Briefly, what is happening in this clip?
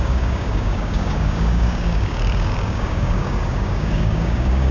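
City street traffic.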